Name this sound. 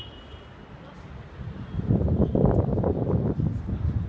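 wind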